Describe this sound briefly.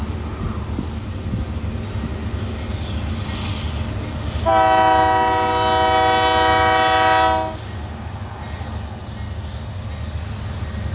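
Union Pacific diesel freight locomotive's multi-chime air horn sounding long, long, short, long, the last blast held on, which is the grade-crossing warning signal. Under it runs the steady low rumble of the passing locomotives and train.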